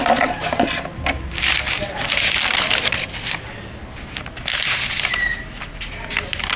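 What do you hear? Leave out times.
Sheets of paper rustling and crinkling in bursts as loose number charts and a notebook are handled.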